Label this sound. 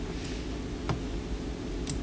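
clicking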